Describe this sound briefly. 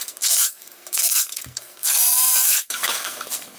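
Cordless drill driving screws into garage door hardware in repeated short bursts, several opening with a rising whine as the motor spins up.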